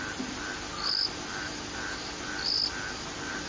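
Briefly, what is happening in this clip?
Night insects chirping.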